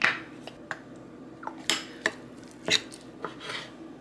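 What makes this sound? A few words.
pouring water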